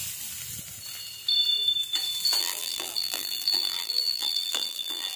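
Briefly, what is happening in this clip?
Metal spoon stirring and scraping minced garlic and onion around a stainless steel frying pan, with many sharp clicks.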